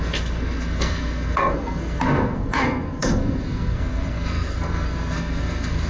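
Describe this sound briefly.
Sharp knocks from work on a round electrical box on the ceiling.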